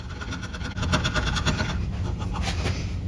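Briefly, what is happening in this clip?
Bench chisel paring the sides of an oak tenon by hand.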